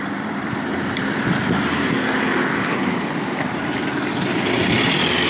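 Fire engine's engine running at the roadside on a wet street, with vehicle noise and a tyre-like hiss growing steadily louder toward the end.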